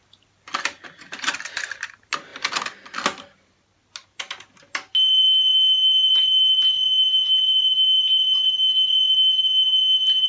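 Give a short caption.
Cassette deck playing a steady high 3,000 Hz test tone from a calibration tape during head and speed alignment.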